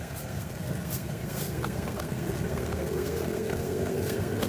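Pot of tomato chili sauce simmering on a portable gas stove: a steady low rumble from the burner, with scattered small pops from the bubbling sauce.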